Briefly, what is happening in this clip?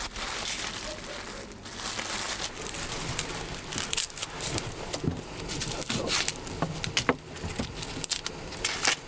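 Food-preparation clatter: a string of short knife clicks and scrapes on food and a wooden board, with light clinking of metal utensils and skewers.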